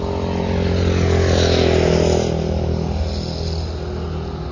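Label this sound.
motor vehicle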